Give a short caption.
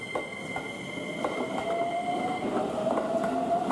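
Keikyu electric commuter train running.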